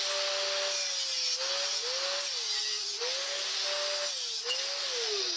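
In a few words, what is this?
angle grinder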